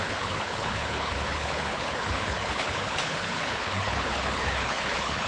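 Steady rush of a shallow stream flowing over rocks, with a low rumble underneath and two faint ticks about two and a half seconds in.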